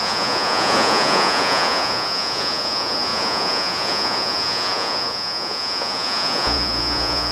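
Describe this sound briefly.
Small waves washing onto a sandy beach.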